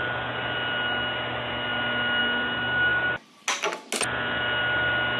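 A steady low hum with a thin, constant high tone over it. About three seconds in it drops out briefly, then a few sharp clicks sound before the hum returns.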